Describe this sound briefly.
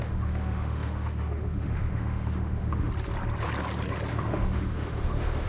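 Electric trolling motor on a kayak running with a steady low hum, with faint water noise around the hull.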